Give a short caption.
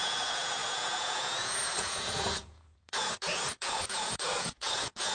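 Cordless compact drill boring a 1-inch auger bit through pine, run in its low-speed, high-torque setting. The motor whines steadily.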